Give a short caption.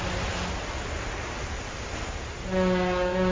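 Large ship's horn sounding long blasts.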